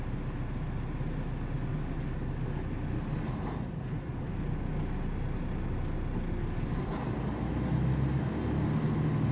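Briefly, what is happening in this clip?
Vehicle engine idling steadily, heard from inside the cab.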